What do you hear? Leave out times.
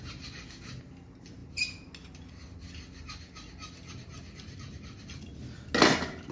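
Metal clicks, scrapes and rubbing as a quarter-inch copper pipe is slid into a flaring tool's clamp bar and the tool is handled.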